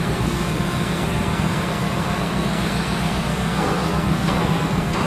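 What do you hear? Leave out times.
Large shipyard crane's machinery running with a steady low drone as it carries a suspended steel section.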